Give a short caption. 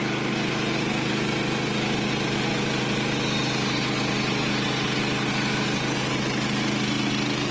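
Sawmill engine running steadily while the blade saws through a log.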